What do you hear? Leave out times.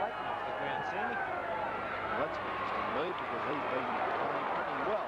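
Football crowd in a stadium cheering and shouting, many voices at once, as a set shot at goal is kicked.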